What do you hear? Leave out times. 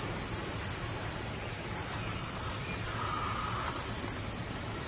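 Steady high-pitched drone of an insect chorus, unbroken throughout.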